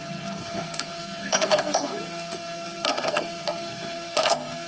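Steel spacer collars and a cutter head clinking and knocking against each other and the spindle moulder's cast-iron table as they are handled and fitted onto the spindle, in three short bursts of metal clatter over a faint steady hum.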